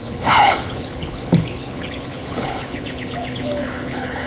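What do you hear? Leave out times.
A hooked grass carp splashing at the water's surface as it is played on a feeder rod.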